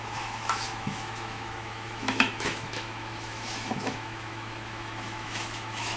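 Light clicks and taps of a power cable and plug being handled and pushed into a home Wi-Fi router's socket, the clearest about two and a half seconds in, over a steady low hum.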